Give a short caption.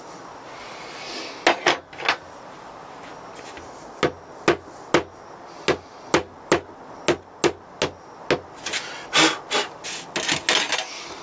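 Sharp taps of a hand tool on a sand-casting mould of packed casting sand around a 3D-printed pattern: two knocks.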